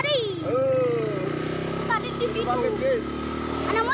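A small ATV engine running steadily as the quad rides along, with high, swooping voice-like calls over it, loudest in the first second or so.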